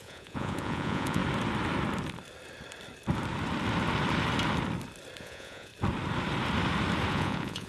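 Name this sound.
blowing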